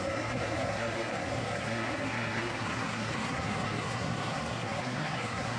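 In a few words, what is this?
tractor engine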